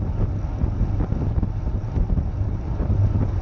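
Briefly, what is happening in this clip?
Wind buffeting the microphone of a bicycle-mounted action camera, with steady tyre and road rumble from a road bike rolling on a wet road. The rumble is low and continuous, with no distinct events.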